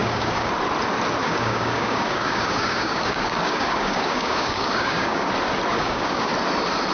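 Fast, snowmelt-swollen trout stream rushing steadily past, a continuous even wash of moving water.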